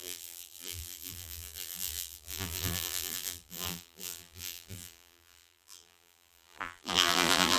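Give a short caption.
Paintbrush dragging paint across heavy watercolor paper in short, irregular scratchy strokes.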